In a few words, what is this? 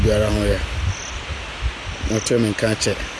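cough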